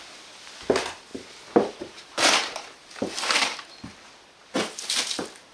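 Footsteps going down wooden stairs and onto a floor littered with debris, with irregular knocks and crunches about once a second.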